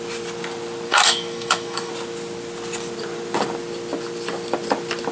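Paintball marker being cocked: one sharp click about a second in, then a smaller click and a few faint handling ticks, over a faint steady hum.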